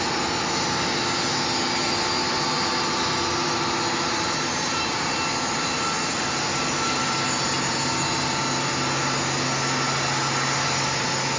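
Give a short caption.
Wood-Mizer WM3500 industrial sawmill running with a steady hum and hiss.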